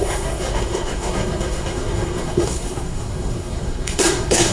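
Pencil lead scratching on watercolour paper in about five quick, short strokes near the end, after a few seconds of faint room noise.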